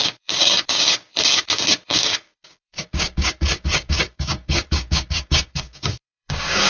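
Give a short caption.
Hand wire brush scrubbing back and forth over the welded steel tang of a knife, in short scraping strokes.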